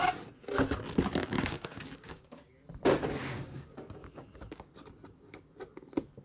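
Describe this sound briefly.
Shrink-wrap being cut and torn off a metal card briefcase with a utility knife: bursts of tearing and crinkling plastic between quieter handling, with a couple of sharp knocks against the case.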